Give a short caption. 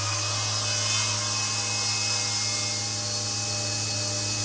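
Woodworking machinery running steadily with a constant low hum.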